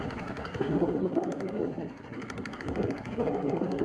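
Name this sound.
tiller engine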